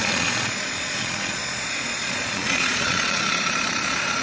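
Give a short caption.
Ronix power tool running steadily.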